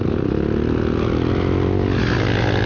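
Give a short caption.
Yamaha YFZ 450R's single-cylinder four-stroke engine being ridden hard, its pitch repeatedly climbing and dropping as the throttle is worked through gears and corners.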